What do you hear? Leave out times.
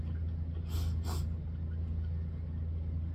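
A steady low hum.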